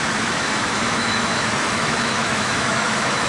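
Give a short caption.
Macaroni production line machinery running, with its single-screw extruder under way: a loud, steady mechanical noise with a constant high whine and a low hum that comes and goes.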